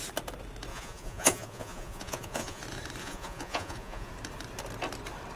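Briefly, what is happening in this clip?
Scattered clicks, taps and knocks of a screwdriver and small metal parts being handled at the dashboard and door pillar inside a truck cab, irregular.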